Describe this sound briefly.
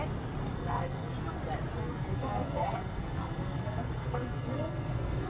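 Steady road-traffic noise, a continuous low rumble, with conversational speech over it.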